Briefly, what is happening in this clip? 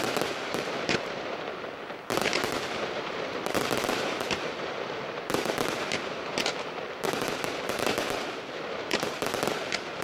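Aerial fireworks display: a dense run of shell launches and bursts with crackling.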